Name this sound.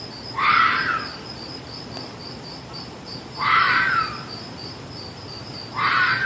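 cricket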